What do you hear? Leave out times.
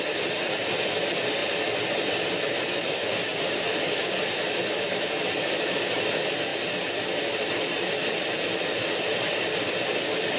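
MiG-15UTI two-seat jet's centrifugal-flow turbojet running steadily in flight, heard from a camera on the wing: a steady high whine over a constant rush of noise.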